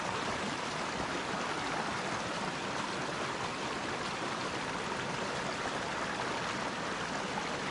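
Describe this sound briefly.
Footsteps on a leaf-covered forest trail, with short scattered crunches.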